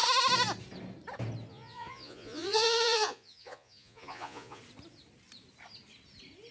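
A goat bleats twice, about two and a half seconds apart, each bleat loud and wavering. Faint peeping of chicks comes between the bleats.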